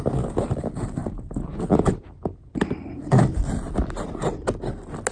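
A knife blade sawing and scraping through the tape seal on a cardboard box, with a few louder strokes along the way.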